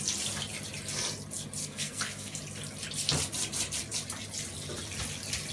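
Handheld shower head running, water spraying onto a wet puppy in a bathtub: a steady rush of water with small splashes and taps scattered through it.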